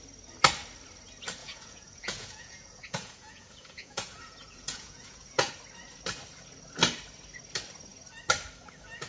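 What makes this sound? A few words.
chopping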